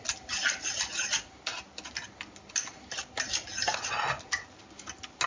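Metal fork scraping and tapping on a plate as mashed banana and spices are stirred together: a run of short, irregular scrapes and clicks, with one louder clack near the end.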